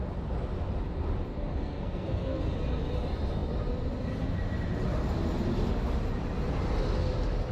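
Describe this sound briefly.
Ride noise of an old museum tram running along street track: a steady, loud rumble of the wheels and running gear on the rails.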